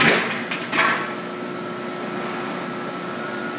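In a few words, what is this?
press brake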